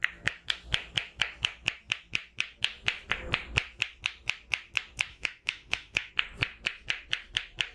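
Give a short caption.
Rapid, even hand tapping in a head massage.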